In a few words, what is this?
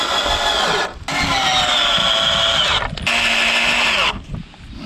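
power drill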